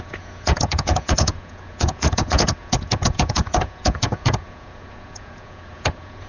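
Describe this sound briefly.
Typing on a computer keyboard.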